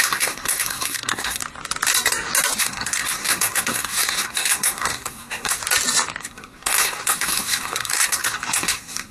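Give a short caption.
Cardboard scenery flats being handled and slotted into a paper toy theatre.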